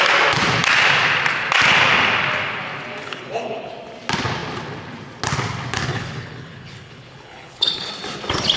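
A basketball bouncing on a sports-hall floor: single echoing bounces about a second apart, then a few seconds apart, as a free-throw shooter dribbles before the shot. Voices echo in the hall.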